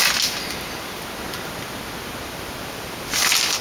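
Clear plastic outer sleeve of a vinyl LP rustling and crinkling as the record is picked up and handled, in two short spells, one at the start and one near the end, with quiet room tone between.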